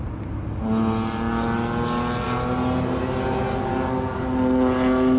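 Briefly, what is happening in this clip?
Race car engine on track, the note climbing steadily under hard acceleration.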